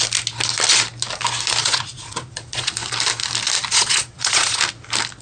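Clear plastic bags crinkling in irregular crackles as they are handled.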